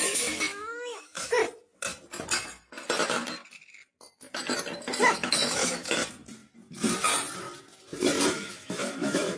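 Metal kitchen pots, bowls and a wok lid clattering and clinking in irregular bursts as a cat clambers over them on the counter.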